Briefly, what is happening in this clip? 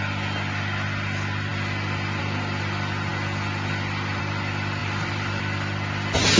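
Vibratory cap bowl feeder of an automatic cap assembly machine running with a steady hum.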